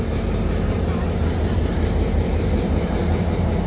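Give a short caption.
Diesel locomotive of a freight train idling with a steady low rumble.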